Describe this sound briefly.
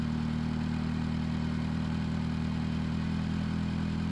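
Satoh S-550G tractor's four-cylinder gas engine running steadily, just brought back to life after sitting neglected.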